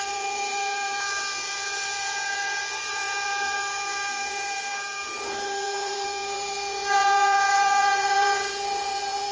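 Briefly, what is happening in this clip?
CNC router spindle running with a steady high whine while a single-flute end mill cuts a metal part.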